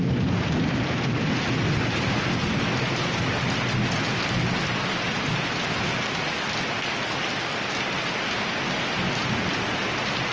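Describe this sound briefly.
Steady rain hissing down.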